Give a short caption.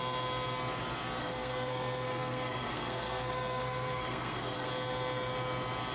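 SYIL X7 CNC milling machine cutting a metal part with a small end mill.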